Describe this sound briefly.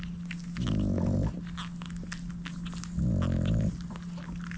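Newborn French bulldog puppies suckling at their mother's teats: many small, wet sucking and smacking clicks.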